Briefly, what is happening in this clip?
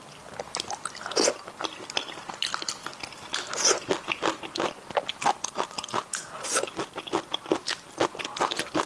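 Close-miked chewing of spicy stir-fried rice noodles: a steady run of short wet mouth clicks.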